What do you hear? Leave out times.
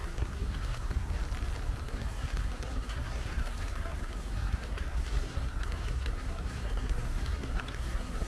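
Steady rain, with scattered sharp drops ticking close to the microphone, over a constant low rumble.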